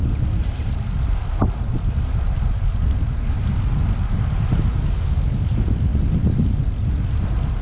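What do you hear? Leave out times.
Wind buffeting the microphone while riding: a loud, steady, low rushing rumble with no clear engine tone.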